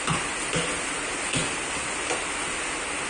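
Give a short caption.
A cardboard e-bike shipping box being opened by hand: about a dozen short sharp knocks and taps at irregular intervals as the flaps and packing are handled, over a steady hiss.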